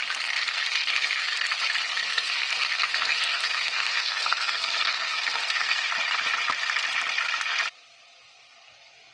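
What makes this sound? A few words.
frying food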